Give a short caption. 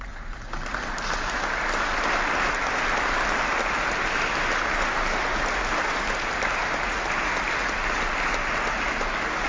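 Audience applauding.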